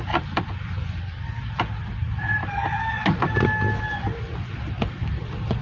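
Screwdriver clicks and taps against the plastic dashboard and the blower resistor block's mounting as it is being unscrewed, with one sharper knock about three seconds in. A rooster crows once in the background, a drawn-out call starting about two and a half seconds in.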